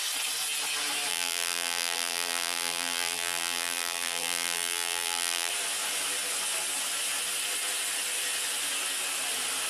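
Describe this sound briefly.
Corded angle grinder with a cutting disc cutting through a cast-iron grill grate.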